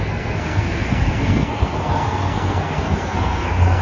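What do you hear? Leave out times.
Road traffic on a multi-lane city street.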